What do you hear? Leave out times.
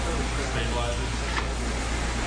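Operating-room room tone: a steady low hum under an even hiss from air handling and equipment.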